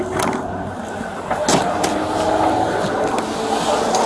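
Rustling and knocking of upholstered deck cushions being pressed and moved right against a body-worn camera's microphone, with a few sharp knocks, the loudest a little under two seconds in, over steady background noise.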